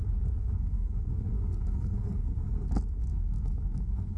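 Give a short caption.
Steady low rumble of wind buffeting a bicycle-mounted action camera's microphone and tyres rolling over asphalt while riding. A handful of sharp clicks and knocks come through, from the bike jolting over cracks in the pavement.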